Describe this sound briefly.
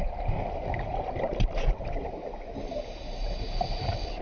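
Scuba diver breathing through a regulator underwater.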